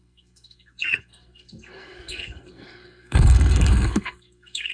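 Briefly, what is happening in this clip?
Budgerigar giving short, separate chirps, a dozen or so spread through.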